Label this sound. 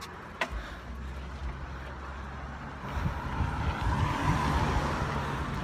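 wind noise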